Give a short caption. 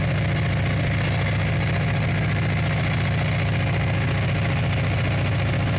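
Class 68 diesel-electric locomotive's Caterpillar V16 diesel engine idling steadily, a loud, even hum with no change in speed.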